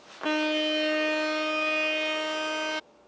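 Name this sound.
tone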